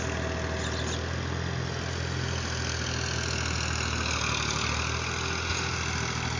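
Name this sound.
motor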